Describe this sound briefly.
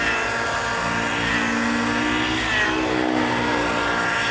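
Freya 90 nitro model helicopter flying aerobatics: its glow engine and rotor blades run continuously, the pitch rising and falling over and over as it manoeuvres.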